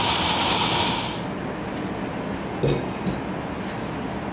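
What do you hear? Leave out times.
Wooden pestle pounding nagaimo yam in a plastic bag on a wooden cutting board.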